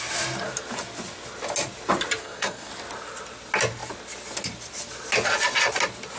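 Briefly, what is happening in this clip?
Hands handling a plastic cable drag chain and a steel mounting strap against a metal plate: irregular clicks, clinks and brief scraping and rubbing.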